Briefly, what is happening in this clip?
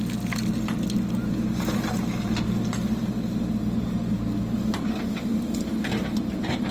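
A JCB backhoe loader's diesel engine runs steadily close by. Over it come many short, sharp knocks and cracks of rock and stones striking and clattering.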